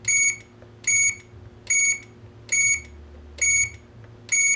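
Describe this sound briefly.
GSM alarm control panel beeping as its keypad buttons are pressed.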